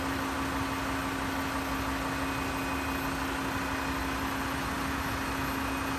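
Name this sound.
engine room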